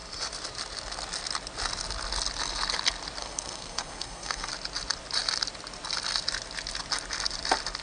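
Small plastic bag of loose metal connector terminals being handled and crinkled, with the terminals clicking against each other and against a plastic compartment box. It is a continuous soft crackle with small irregular clicks, and a few sharper ticks near the end.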